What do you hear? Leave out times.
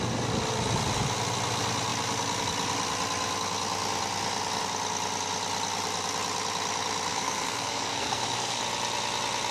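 A 1998 Mack RD688S truck's diesel engine idling steadily.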